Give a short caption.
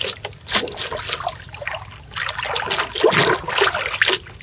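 Water splashing and sloshing at a river's surface.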